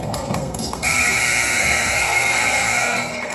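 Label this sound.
buzzer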